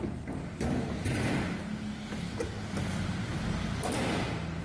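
Skateboard being handled and set down on a quarter pipe's edge: several knocks and short scrapes of the board against the ramp, the loudest a bit after four seconds in, over a steady low hum.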